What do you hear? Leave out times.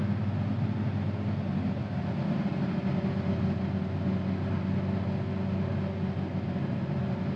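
CAT 950GC wheel loader's diesel engine running steadily under load as it pushes snow with a Metal Pless plow.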